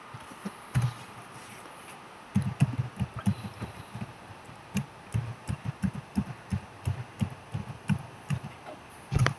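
Computer keyboard keys being pressed in an irregular run of several short clicky thumps a second, typing a login password. One keystroke comes about a second in, the run starts about two and a half seconds in, and it ends with a couple of heavier presses near the end.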